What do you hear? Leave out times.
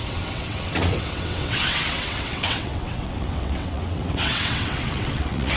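Toy remote-control monster truck's electric motor running in short, irregular spurts as the throttle is worked.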